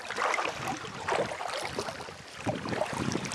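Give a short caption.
Small waves lapping and splashing against a plastic kayak's hull.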